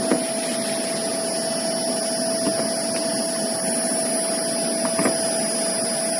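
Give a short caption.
Small electric motor driven by a Shihlin SE2 variable-frequency drive starting and running.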